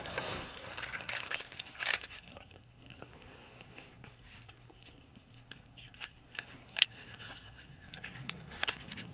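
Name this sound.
food packaging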